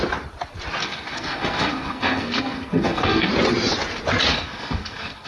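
Footsteps on rock and loose stones, irregular knocks and scuffs of people walking over a rocky path, with rustle from the handheld camera.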